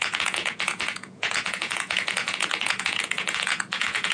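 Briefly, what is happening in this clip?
Fast typing on a Mammoth 75 mechanical keyboard fitted with Aurora series Fog White switches.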